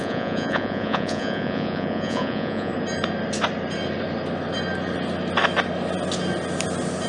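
Shore Line East passenger train with an EMD GP40-2H diesel locomotive, moving along the platform: a steady low diesel drone with a faint high whine and scattered sharp clicks.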